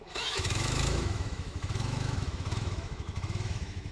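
A motorcycle engine starts about half a second in and runs at idle with a quick, even beat.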